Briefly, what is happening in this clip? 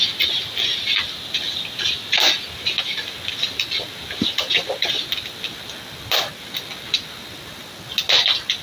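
Mustard and cumin seeds frying in hot oil in a pan, crackling and popping: irregular sharp clicks, some single and some in quick clusters, a few much louder than the rest.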